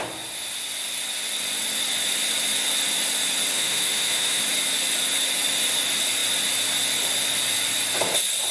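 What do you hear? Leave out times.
Makino A71 horizontal machining center running.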